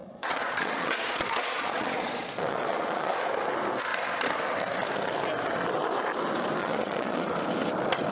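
Skateboard wheels rolling loudly over concrete, a steady rushing roll, with sharp clacks of the board about half a second and a second in.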